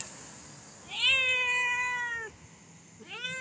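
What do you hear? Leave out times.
Tabby-and-white cat meowing.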